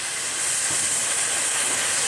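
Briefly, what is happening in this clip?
15-inch gauge steam locomotive River Irt hissing loudly as steam blows from its open cylinder drain cocks while it starts away with its train.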